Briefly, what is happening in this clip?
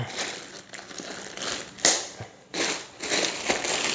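Packaging crinkling and rustling in irregular bursts as a boxed metal bed frame is unwrapped, with a few sharp snaps.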